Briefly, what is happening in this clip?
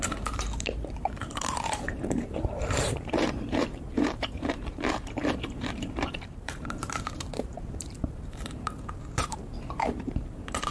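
Pickles being bitten and chewed close to the microphone: a run of crisp crunches and chewing clicks, irregular and close together.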